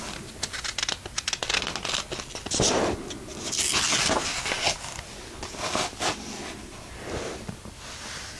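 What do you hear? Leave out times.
Textbook pages being handled and turned: papery rustling and scraping.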